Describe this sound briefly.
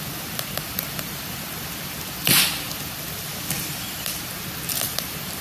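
Wood campfire crackling.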